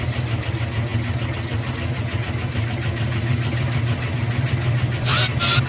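Steady low machine hum, like a running motor, with two short hissing bursts a little over five seconds in.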